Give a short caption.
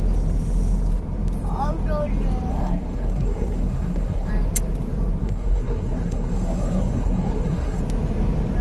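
Steady low road and engine noise heard inside a moving car's cabin, with faint voices now and then.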